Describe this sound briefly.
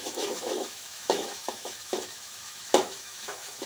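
Diced potatoes and green beans sizzling in a frying pan, with a spatula clicking and scraping against the pan as they are stirred in bursts.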